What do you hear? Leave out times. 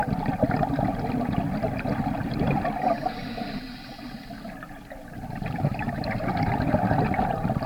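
Scuba diver breathing through a regulator underwater, heard faintly. Long bubbling exhalations alternate with shorter hissing inhalations, about four breaths in slow, regular succession.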